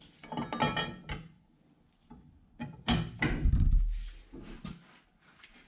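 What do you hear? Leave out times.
Steel bar clanking and rattling against a cast-iron three-jaw lathe chuck as it is levered to break the chuck loose from its L00 spindle mount, with the spindle locked in back gear. The clatter comes in about four separate groups.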